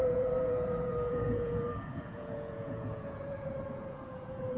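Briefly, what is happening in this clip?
Tsukuba Express TX-1000 series electric train running, with rumbling wheel and rail noise.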